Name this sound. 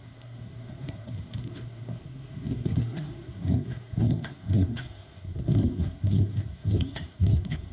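scissors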